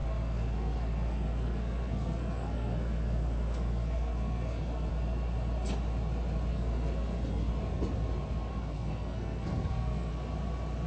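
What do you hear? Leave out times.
Keihan 1000 series electric train running slowly through station points, heard from inside the driver's cab.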